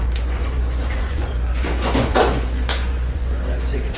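Trading cards and plastic card holders being handled: sliding scrapes and light knocks, the loudest about two seconds in, over a steady low hum.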